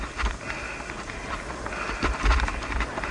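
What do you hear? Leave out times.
Bike rolling fast over a rough dirt trail: wind buffeting the microphone with a low rumble, tyre noise, and frequent rattles and knocks as the bike bumps along.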